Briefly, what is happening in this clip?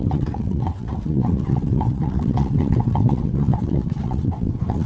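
Horse hooves clip-clopping in a steady rhythm on a cobblestone street as a horse-drawn carriage rolls along, with the carriage's wheels rumbling over the cobbles underneath.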